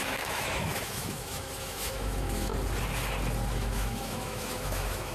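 Indistinct voices over a steady outdoor background noise.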